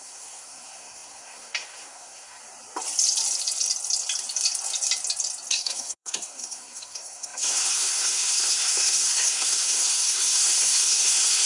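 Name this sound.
frying oil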